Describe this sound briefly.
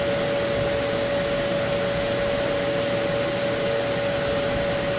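Dust-extraction vacuum running steadily, drawing air through a hose on a hand sanding block used on body filler, with a constant hum over a hiss.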